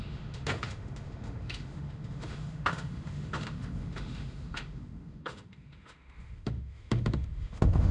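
Scattered knocks and clunks of solar panels and a ladder being handled as a man climbs, over a low rumble. Near the end come several louder thumps as the panel and hands bump the polycarbonate greenhouse roof.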